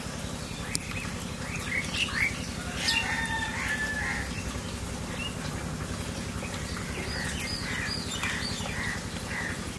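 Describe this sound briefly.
Domestic chickens calling a few times, with small birds chirping over a faint steady background.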